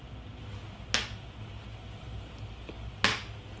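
Two sharp snap-like clicks about two seconds apart, over a low steady hum.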